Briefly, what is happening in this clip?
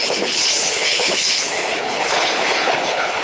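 Container freight train wagons rolling past on a curve: wheels clacking over rail joints with high wheel squeal.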